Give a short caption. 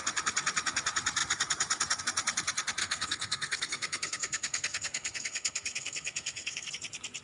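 Impact sprinklers watering turf.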